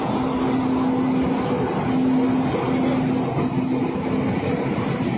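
Passenger train moving past close by: a steady rushing rumble with a low hum that breaks off and comes back. Water sprays from a leaking pipe beside the track.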